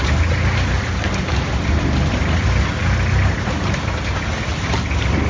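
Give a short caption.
Longtail boat engine running steadily under way, a constant low drone.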